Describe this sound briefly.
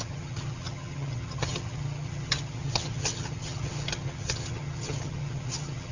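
A stack of glossy trading cards being flipped through by hand, making a string of light, irregular clicks and slides as each card is pulled off the stack. A steady low electrical hum sits underneath.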